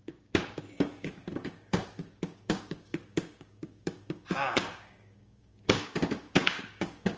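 Hand drumming on a clear plastic mint container played as bongos: a quick run of taps and thunks that stops for about a second around four and a half seconds in, then starts again.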